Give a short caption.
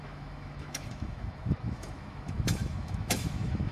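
Small narrow-gauge diesel shunting locomotive's engine running at low speed as it creeps forward over the yard trackwork.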